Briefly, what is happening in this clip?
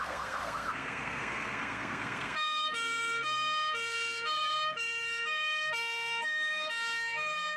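UK fire engine sirens. A wail sweeps down and switches to a fast yelp.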